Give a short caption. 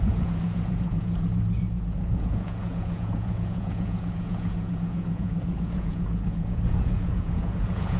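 Suzuki outboard motor running steadily at trolling speed, a low even hum, over the rush of wake water and wind.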